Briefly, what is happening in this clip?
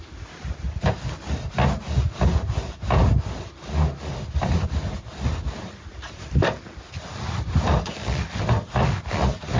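A cloth scrubbed back and forth on a corrugated galvanized-metal washboard in a wooden frame.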